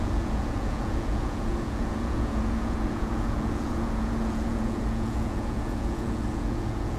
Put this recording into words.
space inside abandoned hangar. constant drone is from the near factory